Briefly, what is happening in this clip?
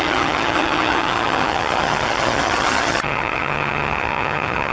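Airbus A320-family jet engines at takeoff power on a wet runway, a steady broad roar.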